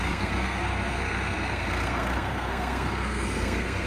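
Diesel engine of a Case IH front-end loader tractor running steadily as the tractor creeps up to the car with its bucket lowered.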